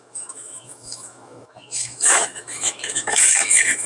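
Paper document sleeve rustling and scraping against a cardboard box tray as hands lift it out, in several short bursts starting about halfway through, after a nearly silent first half.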